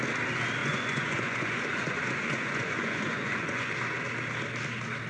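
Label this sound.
applause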